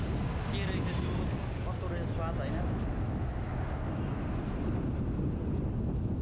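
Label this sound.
vehicle horn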